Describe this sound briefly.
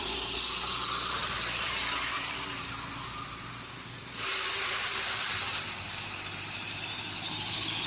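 Road traffic passing close on a dirt road: truck and car engines running as they go by, under a steady rush of tyre noise.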